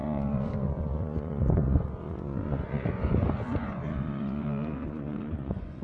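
An engine running, its pitch slowly rising and falling, with a few sharp knocks, starting to fade out at the very end.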